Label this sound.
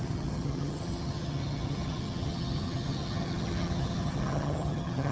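jet engine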